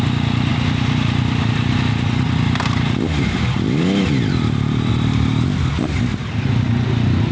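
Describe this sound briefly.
Yamaha motorcycle engine running at low speed with a steady note.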